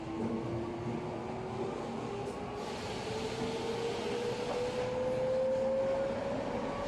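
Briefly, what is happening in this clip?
Eidan 03 series subway train heard from inside the car, accelerating. The VVVF inverter drive's motor whine climbs steadily in several pitched tones as the train gathers speed over rail rumble.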